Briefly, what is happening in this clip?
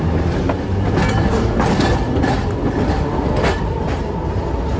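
Electric street tram in motion: its wheels rumble and clatter over the rails, with clicks and knocks from the track.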